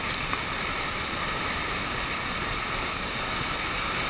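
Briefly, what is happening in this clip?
Sea surf washing over rocky ledges: a steady rushing wash of small waves breaking and draining among the rocks.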